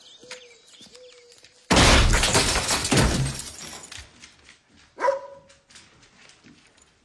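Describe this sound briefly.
Film soundtrack: a dog barks faintly a few times over a steady hum of crickets.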